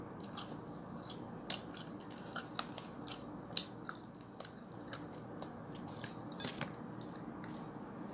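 Close-up chewing of soft kuboos flatbread: wet mouth clicks and smacks at an uneven pace, a few sharper ones standing out.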